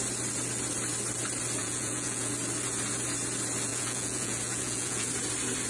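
Steady sizzling of steaks frying in a very hot cast iron pan, with a steady low hum underneath.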